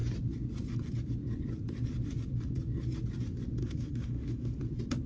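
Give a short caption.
Soft badger shaving brush swirling soap lather on the face: faint, irregular scratchy swishing strokes over a low steady room hum. This is face-lathering, working freshly added water into a lather that was not yet slick enough.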